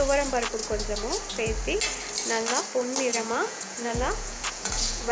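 A spoon stirring lentils frying in oil in a stainless steel pan, over a steady sizzle. The scraping strokes come roughly once a second, each with a brief rising squeal of spoon against steel and a low knock.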